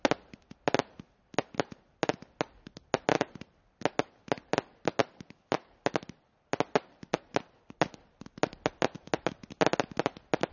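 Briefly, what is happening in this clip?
Professional fireworks display.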